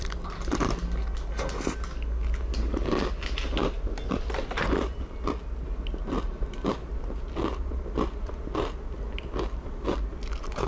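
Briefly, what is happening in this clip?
Close-miked crunching and chewing of ice, bitten and crushed between the teeth in an irregular run of sharp crunches.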